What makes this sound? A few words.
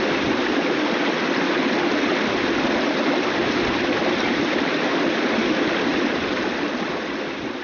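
stream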